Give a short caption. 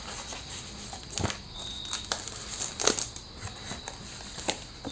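Thin plastic wrapping crinkling and rustling as it is handled and pulled off a cardboard box, with scattered sharp clicks and taps from the box and parts being handled.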